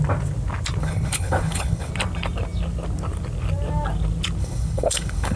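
Close-miked chewing of adobo chicken neck: wet mouth clicks and smacks come irregularly, the sharpest one near the end, over a steady low hum.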